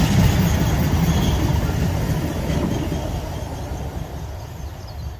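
Empty flat wagons at the tail of a freight train rolling past, a rumbling rattle of wheels on rails that fades steadily as the last wagon goes by, then cuts off suddenly near the end.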